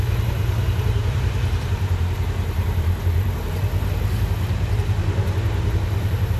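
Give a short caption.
Off-road vehicle engine running steadily at low revs.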